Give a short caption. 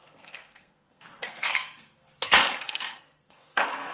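A small round metal tin is handled and opened and a few coins are tipped out onto a tabletop.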